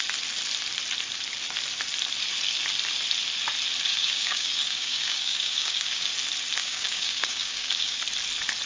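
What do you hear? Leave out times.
Two kingfish fillets frying skin-side down in oil in a stainless steel pan: a steady sizzle with many fine crackles, as the skin crisps over slow to medium heat.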